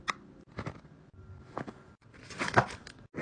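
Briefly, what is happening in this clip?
Handling noise of fabric bags being packed: a pouch and a lined bag rustling and items being slid and knocked into them in short irregular bursts.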